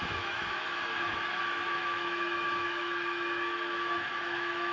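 Window-cleaning robot holding itself to wet bathroom wall tiles by suction, its vacuum fan running with a steady whine over a hiss. The pitch wavers briefly about four seconds in.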